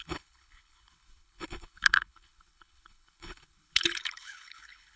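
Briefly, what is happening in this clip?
A camera rig on a line knocking about and dropping into the sea.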